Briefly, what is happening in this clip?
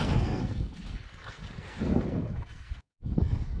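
Heavy wind buffeting the microphone of a camera on a fishing kayak being paddled into a headwind, with water noise around the hull.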